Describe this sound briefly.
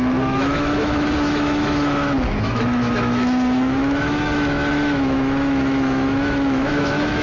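Suzuki Ignis S1600 rally car's four-cylinder engine heard from inside the cabin, held at high revs at full throttle on a snowy stage, with four brief dips in revs as the driver shifts up through the gears or lifts.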